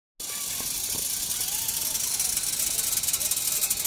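A steady, airy hiss starting a moment in, with faint distant voices now and then.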